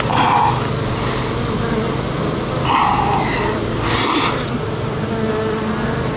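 Honeybees buzzing steadily around an open hive, with single bees buzzing loudly close past now and then. About four seconds in there is a brief louder rush of noise.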